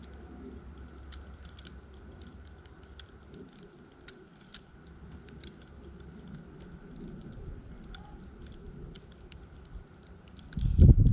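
Falling snow ticking lightly and irregularly against the camera and its surroundings, many scattered small clicks. Near the end a gust of wind hits the microphone with a loud, low rumble.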